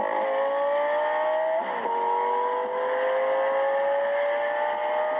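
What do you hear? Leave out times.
Car engine accelerating hard through four upshifts, its note climbing steadily between each gear change and dropping at each shift.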